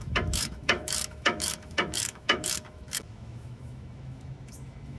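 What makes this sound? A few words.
ratchet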